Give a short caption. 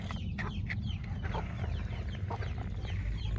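Chickens clucking with many short chirping calls, over a steady low rumble.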